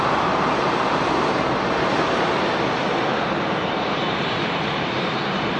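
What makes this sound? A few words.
airplane engine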